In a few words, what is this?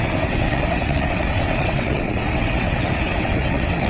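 freight train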